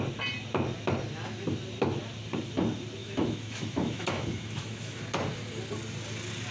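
Cleavers chopping goat meat on wooden butcher's blocks: irregular heavy chops about three a second for the first four or five seconds, then only a few spaced strikes.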